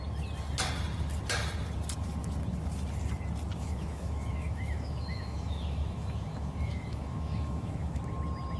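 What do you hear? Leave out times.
Outdoor farmyard ambience: birds chirping and calling throughout over a steady low rumble of wind.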